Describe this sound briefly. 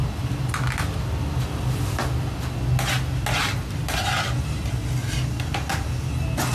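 Scattered light clinks, taps and short scrapes of a knife and utensils against a plastic food-prep tray, over a steady low hum.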